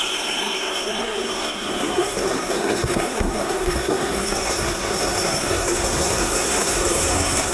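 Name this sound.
bandsaw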